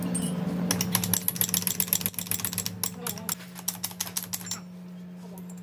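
Rapid metallic clicking and clinking of steel transmission parts (snap rings, gears and shafts) being handled during assembly. The clicking is dense in the first half, thins out and stops near the end, over a steady low hum.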